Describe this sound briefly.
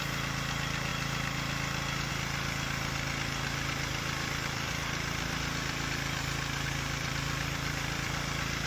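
Small petrol engine of an airless road-marking machine running steadily at a constant speed.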